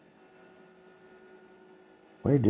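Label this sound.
mains hum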